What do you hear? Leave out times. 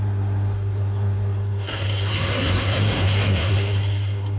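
Juki industrial sewing machine: its motor hums steadily.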